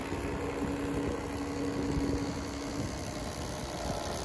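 Electric fillet knife running, its motor buzzing steadily as the reciprocating blades slice a northern pike fillet off its skin; a steady hum in the sound drops away about three seconds in.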